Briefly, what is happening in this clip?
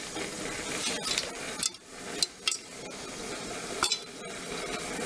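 Popcorn kernels in hot oil in a covered pot with a glass lid.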